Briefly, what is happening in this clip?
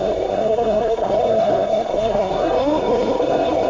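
Hydraulic power unit's pump running with a steady whine made of several held tones.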